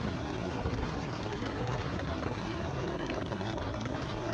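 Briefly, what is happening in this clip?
Formula Ford race car at racing speed: the engine runs hard under a dense, steady rush of noise.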